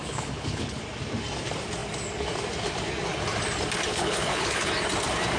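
Miniature steam locomotive Siusaidh approaching with its train of passenger carriages, growing steadily louder. From about three and a half seconds in, the wheels click over the rail joints as the engine and carriages pass close by. A bird chirps faintly now and then.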